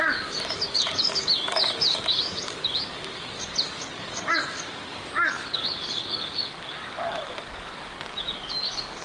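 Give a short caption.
Wild birds singing and calling, with short chirps and repeated call phrases throughout.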